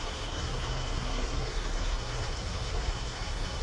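Low, steady rumble of a car creeping forward on asphalt, its engine and tyre noise played back slowed down, with a faint high tone for the first second and a half. No sharp pops or cracks yet.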